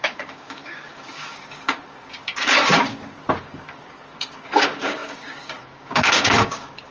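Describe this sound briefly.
A cat's claws scrabbling and scraping against the hard case of a computer tower in short bursts, with light knocks.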